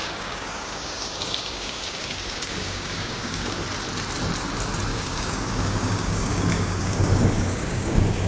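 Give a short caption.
Heavy rain falling steadily on a roof.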